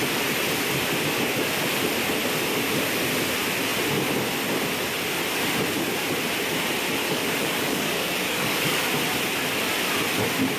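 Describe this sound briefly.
Indian Railways passenger train coaches running through floodwater covering the tracks, with a steady, loud rush of churning and spraying water.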